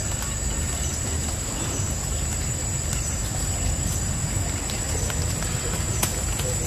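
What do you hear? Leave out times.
Forest ambience: a steady high-pitched drone over a low, even hiss, with a few faint ticks.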